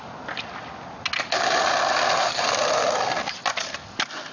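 Skateboard trick on a concrete ledge: a sharp pop about a second in, then about two seconds of steady scraping as the board grinds along the ledge, then clacks as it comes off and lands.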